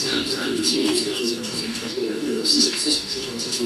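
A man talking over a video call, his voice heard through the room's loudspeakers.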